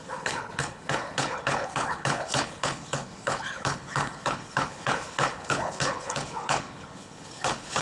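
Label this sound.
dog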